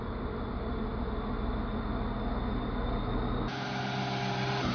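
Loaded heavy truck's diesel engine labouring on the climb, a steady low rumble with a thin high whine above it. About three and a half seconds in the sound changes abruptly to a steadier pitched engine hum.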